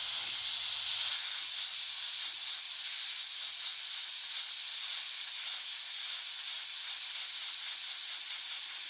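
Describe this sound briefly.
Compressed air hissing through a LEGO two-cylinder model 'steam' engine as it runs, with a fast, even pulsing in the hiss.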